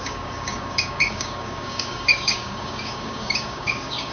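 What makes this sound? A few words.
marker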